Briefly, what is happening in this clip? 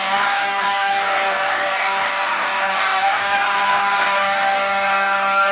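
Electric immersion blender running steadily, pureeing soup in a bowl.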